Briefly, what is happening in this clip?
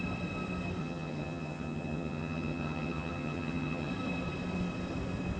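Deutsche Bahn ICE 4 high-speed electric train: a steady electrical whine with several held tones over a low hum, growing louder.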